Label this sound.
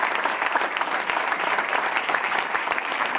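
applause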